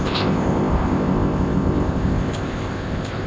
Yingge Station, New Taipei City - In the station platform
In the station platform, Train arrival platform
Sony PCM D50+ Soundman OKM II